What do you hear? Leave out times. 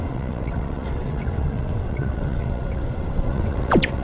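Steady engine and tyre noise heard inside a large truck's cab as it drives on a rain-soaked road.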